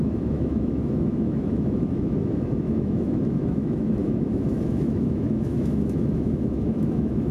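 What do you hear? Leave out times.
Steady cabin noise of an Airbus A320 in flight: a loud, even low rumble of the jet engines and airflow past the fuselage, with a faint steady hum above it, while the airliner climbs through cloud after takeoff.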